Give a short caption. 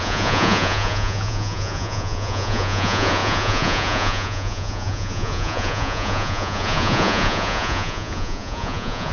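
Sea waves washing on the shore, with wind buffeting the GoPro's microphone in uneven gusts.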